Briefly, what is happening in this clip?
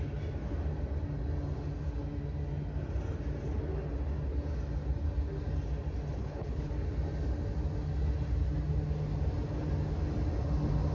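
Freight train cars rolling past: a continuous rumble of steel wheels on rail with a steady low drone.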